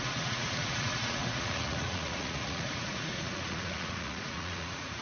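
A car driving through deep floodwater on a street, its tyres throwing up a heavy spray: a steady rushing splash over a low vehicle rumble.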